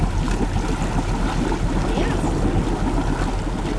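Wind buffeting the microphone over the wash of the sea, a steady rough rush with a low hum under it, fading near the end.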